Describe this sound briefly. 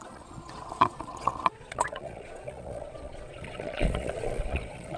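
Muffled underwater sound of water gurgling and sloshing around a submerged camera.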